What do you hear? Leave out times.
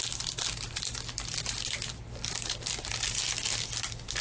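Foil trading-card pack wrapper torn open and crinkled by hand.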